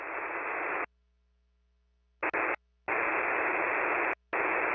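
Shortwave receiver static on single-sideband voice, an even hiss with no voice in it. It cuts off to silence after about a second, then comes back in short stretches broken by sudden brief dropouts.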